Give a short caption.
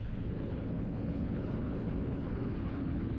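A light aircraft's engine and propeller droning steadily, heard from inside the cabin with air rushing in through the open jump door.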